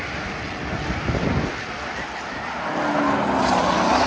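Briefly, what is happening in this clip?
Race cars, Ford Crown Victoria sedans among them, running laps on an oval track.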